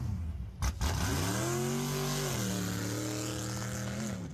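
Vintage 1940s coupe hot rod's engine accelerating away: it revs up, drops in pitch at a gear change about halfway through, pulls steadily again, then eases off near the end. A short sharp noise comes just under a second in.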